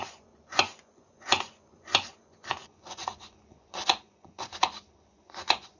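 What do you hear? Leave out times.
Kitchen knife chopping an onion on a wooden cutting board.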